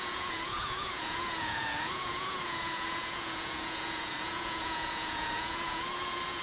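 The brushless motors and propellers of a 5-inch FPV quadcopter whining loudly, heard from the drone's own camera, over a strong hiss of rushing air. The pitch dips and wobbles with throttle changes about a half to two seconds in, then holds steady.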